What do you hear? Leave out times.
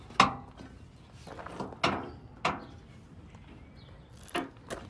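Irregular knocks, clicks and rattles of metal and plastic truck body parts and tools being handled.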